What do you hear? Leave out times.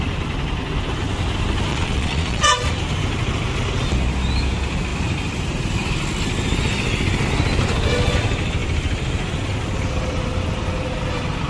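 A procession of auto-rickshaws driving past, their small engines running steadily.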